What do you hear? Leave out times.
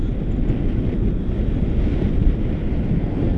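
Wind rushing over the microphone of a camera on a tandem paraglider in flight: a loud, steady low rumble.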